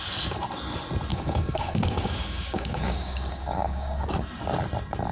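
Scattered light knocks and taps as timber and tools are handled on a workbench, with one sharper knock about two seconds in and a few quick clicks near the end.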